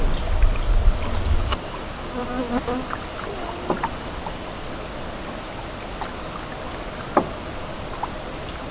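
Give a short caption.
Canoe paddling on calm water: paddle strokes and light knocks against the canoe hull.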